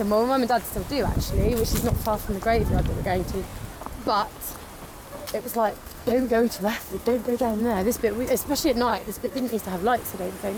Efford Walk Two: About not walking Roman path - About not walking Roman path